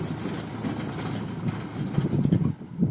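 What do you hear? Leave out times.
Diesel tractor engine running steadily under load while it pulls a rotavator through dry soil.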